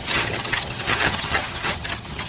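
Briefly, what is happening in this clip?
Foil-lined Lay's potato chip bag crinkling as it is handled and pulled open.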